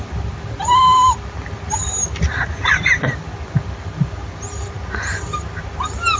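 Mini dachshund puppy whining and whimpering in short high-pitched calls, one held whine about half a second in, with short very high chirps between them.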